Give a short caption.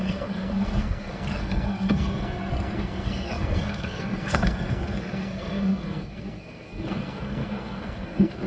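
Traxxas TRX-4 RC crawler driving, its electric motor and gears whining steadily. The whine drops out briefly a couple of times. Sharp knocks and scrapes come as the truck climbs over rocks and pushes through branches.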